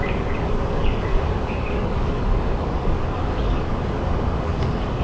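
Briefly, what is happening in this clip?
Honeybees humming steadily around an open hive box.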